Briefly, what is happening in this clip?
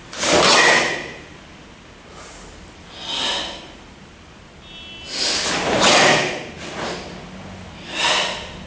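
A karateka performing the kata Suparimpei.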